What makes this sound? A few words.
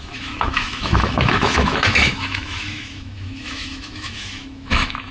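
rustling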